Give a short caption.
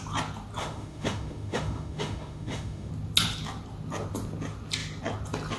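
Close-up chewing of a crisp pan-fried Korean seafood pancake.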